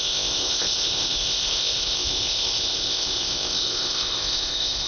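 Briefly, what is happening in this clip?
Steady chorus of singing insects: a rapidly pulsing, cricket-like trill over a higher continuous buzz that runs without a break.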